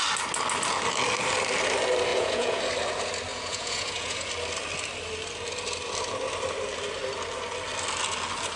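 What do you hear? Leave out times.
Small geared electric motor of a battery-powered toy train whirring steadily as it circles a plastic track.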